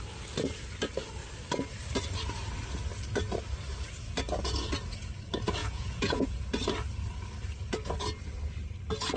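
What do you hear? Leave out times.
Metal ladle stirring and scraping squid rings through masala frying in ghee in a metal pot.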